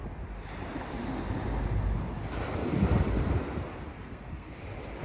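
Sea waves washing onto the shore, with wind buffeting the microphone; a wave swells and breaks about two and a half seconds in.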